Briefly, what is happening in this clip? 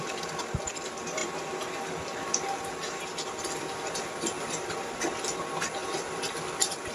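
Thick carrot and cornflour halwa simmering in a pan, its bubbles popping in small, irregular ticks and pops over a faint steady hum.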